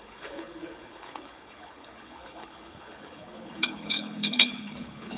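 A metal fork and spoon working on a ceramic plate: a few light taps early on, then a quick run of sharp clinks about three and a half to four seconds in.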